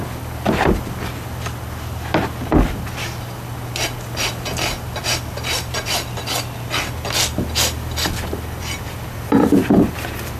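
Hoof rasp filing a Fjord horse's hoof during a trim, in a run of quick strokes at about three a second from about three and a half seconds in. A few sharp knocks come before it, and a louder clatter of knocks comes near the end.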